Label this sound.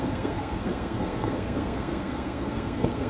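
background noise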